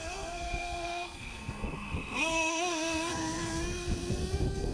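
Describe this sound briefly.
Small two-stroke nitro engine of a Traxxas RC monster truck running at high revs with a high-pitched buzz, its pitch dropping and climbing again a couple of times as the throttle is eased and reopened.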